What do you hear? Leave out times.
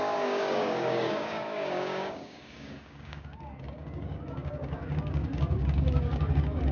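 A car doing a tire-smoking burnout: the engine revs high.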